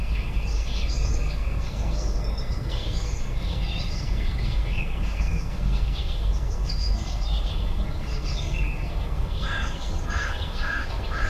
21:51 Berlin, Wuhletal - Wuhleteich, wetland
Deutschland, 15 June 2021